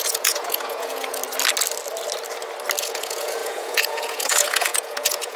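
Scattered light clicks and taps of metal hand tools and bolts during engine reassembly, a few seconds apart, over a faint steady hum.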